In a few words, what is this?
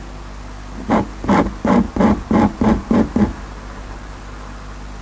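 pen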